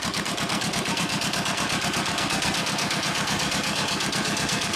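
Yanmar 2GM two-cylinder marine diesel engine running steadily, with a fast, even clatter of firing pulses.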